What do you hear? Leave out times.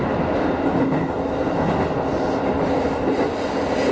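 Aonami Line electric commuter train running at speed, heard from inside the front car: a steady running noise with the wheels clicking over the track.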